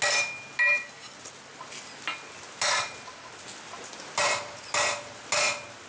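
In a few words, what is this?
hammer and anvil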